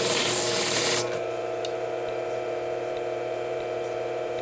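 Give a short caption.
Steel blade of a Bonika Ocean shear ground against the spinning plate of a flat-hone sharpening machine, a rough rubbing noise that swells and eases with each pass as the convex edge is worked at 55 degrees to raise a burr.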